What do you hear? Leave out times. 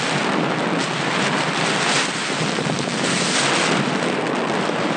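Wind rushing over a helmet-mounted camera's microphone during a parachute descent.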